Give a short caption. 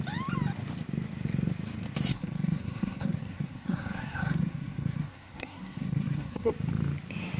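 Mother cat purring steadily while her week-old kittens nurse, a continuous low pulsing rumble.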